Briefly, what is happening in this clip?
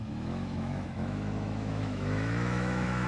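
Quad ATV engine revving up and holding high revs under load on a steep dirt climb, easing off and revving up again a couple of times.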